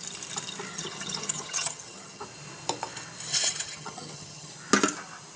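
Mutton soup heating in an open pressure cooker: faint bubbling with scattered small pops and ticks over a low steady hum, and one sharper click about four and a half seconds in.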